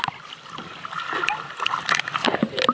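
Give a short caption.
Lake water splashing and lapping against a camera held at the surface.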